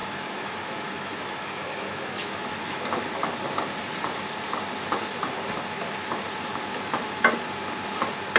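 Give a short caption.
Chopped onion, garlic, ginger and whole spices sizzling steadily in hot oil in a metal pot, stirred with a wooden spoon.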